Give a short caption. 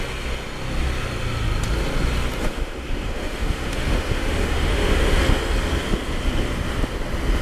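Motor scooter riding at low speed through traffic: its engine running with a steady rumble of road and wind noise at a helmet-mounted microphone.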